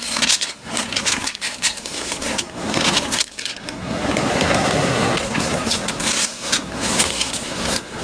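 Glossy paper coupon inserts and circulars rustling and crinkling under a kitten pawing and rolling on them, with irregular sharp crackles.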